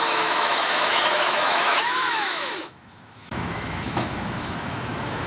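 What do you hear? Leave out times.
Makita 36V (twin 18V battery) cordless chainsaw cutting through a rough-sawn treated timber post at full throttle, the chain ripping through the wood. The motor's whine sags in pitch as the chain bites and recovers again, over about five stretches.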